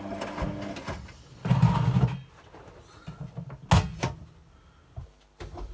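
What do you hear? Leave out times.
Hotpoint Aquarius WMA46P washing machine tumbling its drum during a rinse: the motor hums steadily while the wet laundry sloshes and thuds.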